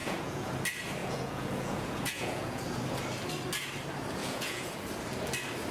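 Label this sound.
cooking utensils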